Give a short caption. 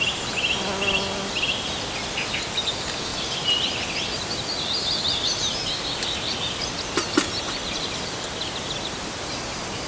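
Woodland birds singing: scattered high chirps and quick trills over a steady background hiss.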